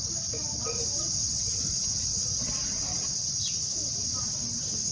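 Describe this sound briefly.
Steady high-pitched drone of insects, with a few faint short chirps over it.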